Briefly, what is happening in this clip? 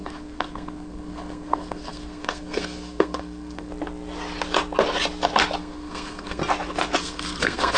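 A cardboard box being cut open with a knife and unpacked: scattered clicks, scrapes and cardboard handling.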